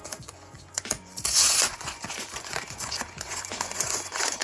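Printed paperboard box being torn open by hand: its top strip is ripped and peeled back in short tearing and crinkling strokes, the loudest sharp rip a little under two seconds in.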